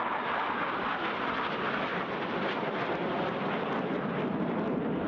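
Engine noise from a formation of KAI T-50B Golden Eagle jets flying past, a steady rush that drops lower in pitch over the last couple of seconds as they pass.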